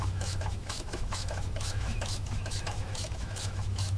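Irregular light clicks and rubbing from a gloved hand working a spark-plug socket on a long extension down among the engine's rear cylinders, over a steady low hum.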